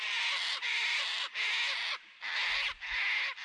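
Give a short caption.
Cockatoos screeching loudly and harshly.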